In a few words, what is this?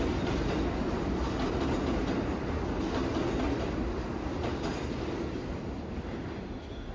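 subway train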